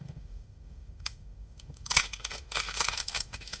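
A small click about a second in, then a run of short hissing spritzes in the second half from a travel-size Bath & Body Works Coco Paradise perfume pen spray.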